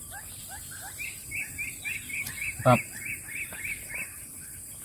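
Birds calling in rapid series of short falling chirps, about three a second. About a second in, a higher, quicker series joins and stops after about three seconds. A single short, louder cry comes near the middle.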